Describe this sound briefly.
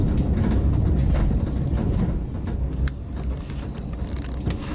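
Steady low rumble of a car rolling over a rough, potholed street, heard from on board, with scattered knocks and rattles.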